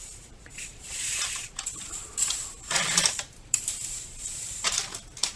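Thin metal ball chain clinking and rattling as it is handled in the fingers, with irregular light clicks and rustles.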